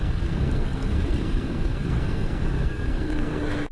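Wind rushing over the microphone of a moving Honda CRF300L Rally dual-sport motorcycle, with its single-cylinder engine running under the wind noise on a wet road. The sound cuts out for an instant near the end.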